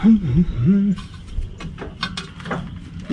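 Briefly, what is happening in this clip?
Metal tools and suspension parts clinking and knocking while a front axle is worked free of a car's hub and steering knuckle.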